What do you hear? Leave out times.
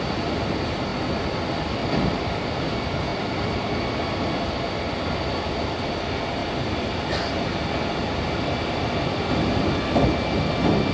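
Running sound of a Meitetsu 2300 series electric train heard from inside the car between stations: continuous wheel-on-rail noise with motor hum and a few faint steady tones.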